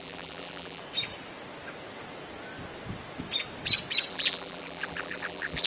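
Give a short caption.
Small birds chirping in quick clusters of short, sharp calls.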